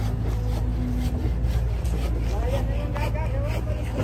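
A mini excavator's engine running steadily in the background, under a quick series of short scraping strokes, about three a second.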